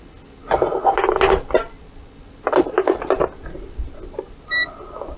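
AA cells being pulled out of and pressed into the battery compartment of a Kaiweets HT118A multimeter: two bursts of clicks and rattles as the cells knock against the plastic and the metal contact springs. A short high beep follows near the end.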